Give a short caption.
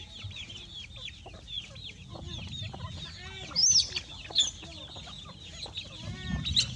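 A small flock of chickens, mostly half-grown chicks with a few adult birds, calling around the yard.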